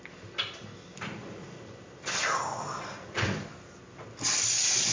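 A few light knocks and a rustle of plastic packaging, then about four seconds in the kitchen faucet is turned on and water runs steadily and loudly into a stainless steel sink.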